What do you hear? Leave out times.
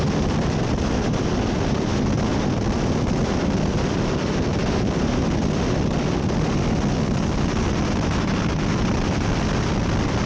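Supercharged V8 of a front-engine dragster running loud and rough through open headers.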